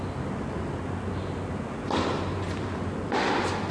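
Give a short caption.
Tennis ball bouncing on an indoor hard court and being struck by rackets. A few faint bounces come first.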